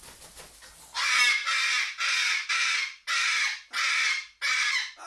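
A cockatoo screaming: a run of about seven loud, harsh calls, each about half a second long, starting about a second in.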